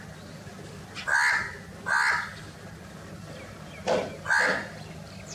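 House crow cawing: four harsh caws in two pairs, the third softer than the others.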